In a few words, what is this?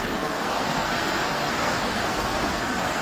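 ocean waves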